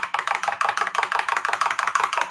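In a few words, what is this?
spoon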